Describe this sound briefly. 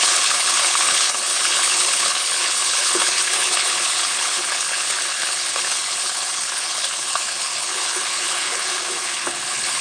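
Ginger-garlic paste sizzling in hot oil with whole spices, the sizzle slowly dying down. There are a few light clicks of a spoon stirring in the pan.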